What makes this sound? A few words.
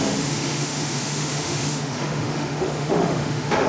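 flock applicator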